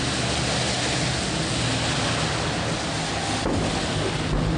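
A warship's gun firing a saluting shot: one sharp boom about three and a half seconds in, with a weaker report just under a second later, over a steady rushing noise.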